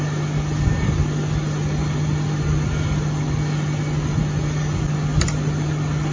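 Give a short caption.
A steady low hum.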